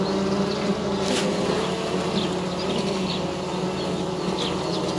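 Carpathian honeybees buzzing at an open hive, a steady, even hum of the whole colony.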